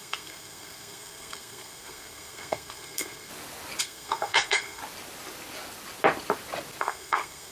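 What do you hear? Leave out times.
Ceramic tableware and wooden chopsticks being handled: light clicks.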